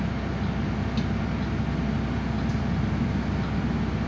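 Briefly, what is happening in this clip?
Inside a Solaris Urbino 12 city bus on the move: a steady drone of engine and road noise, with tyres running on a wet road.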